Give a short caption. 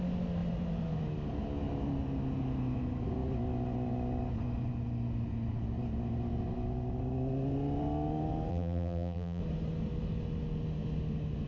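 Inline-four sport-bike engine through an Akrapovic exhaust, accelerating hard.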